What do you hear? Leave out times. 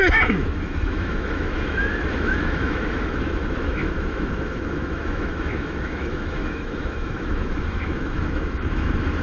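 Steady wind rushing and buffeting over the camera microphone in paraglider flight, a low rumble with some rise and fall in strength.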